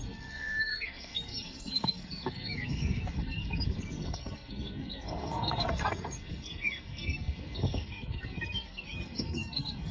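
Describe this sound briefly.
Small songbirds chirping.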